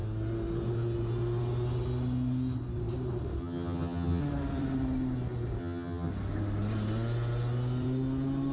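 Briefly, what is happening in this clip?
Race-tuned Lambretta scooter's two-stroke engine, heard onboard at racing speed. Its note holds high, drops sharply a few times as the throttle shuts for a corner or a gear change, and climbs again.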